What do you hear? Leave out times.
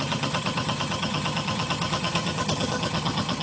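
Wylie Harris toy steam engine running under steam, its single small cylinder giving a fast, even chuffing beat as the brass flywheel turns.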